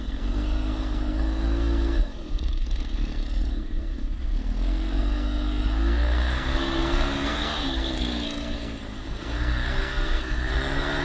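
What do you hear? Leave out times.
ATV engine under way on a dirt trail, revving up and down repeatedly as the throttle is worked, its pitch climbing and dropping several times. A heavy low rumble of wind on the microphone runs under it.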